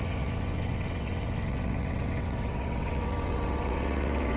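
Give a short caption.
Kubota BX2380's three-cylinder diesel engine idling steadily.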